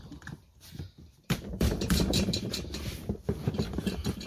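Utility knife slicing through the top of a cardboard box: a few faint scrapes, then about a second and a half in a continuous scratchy, crackling cut starts, with two sharp snaps near its start.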